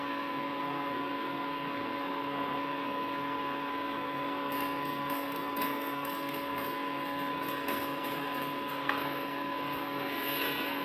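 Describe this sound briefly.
Steel crane chains and hooks clanking against steel test-weight frames as they are hooked on.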